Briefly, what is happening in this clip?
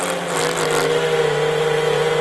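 FPV quadcopter's electric motors and propellers whining, the pitch rising and falling as the throttle changes.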